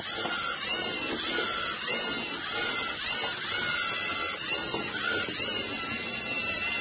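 LEGO Mindstorms EV3 robot's geared servo motors whirring and whining as it edge-follows a line, the pitch rising and falling about twice a second as the wheels alternate speeds in its zigzag. There is a brief click near the start.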